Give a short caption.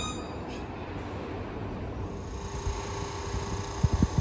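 JR East E127-series electric train at a station platform.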